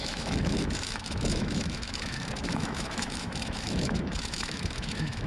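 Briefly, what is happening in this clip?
Bicycle tyres rolling over a leaf-covered dirt trail: a continuous crackle of dry leaves and twigs with small rattles and knocks from the bike over bumps. Wind buffets the microphone in uneven low swells.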